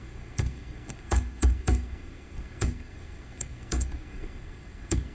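Slow, irregular typing on a computer keyboard: about a dozen single key clicks a fraction of a second to a second apart, a few struck harder than the rest.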